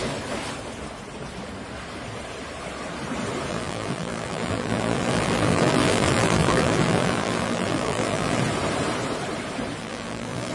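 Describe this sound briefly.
Sea waves breaking against rocks and washing back, the surf swelling and easing in slow surges.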